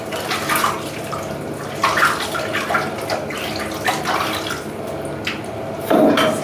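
Soapy bathwater in a sink sloshing and splashing as hands wash a baby monkey, in irregular bursts, the loudest splash about six seconds in.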